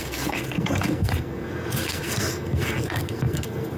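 Irregular small clicks, knocks and rustles of handling close to the microphone, with no steady tone among them.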